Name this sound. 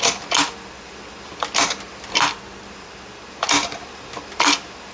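toy mechanism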